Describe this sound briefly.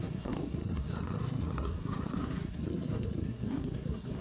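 Russian Blue cat purring steadily and faintly while its head is being scratched, with a few soft rustles scattered through.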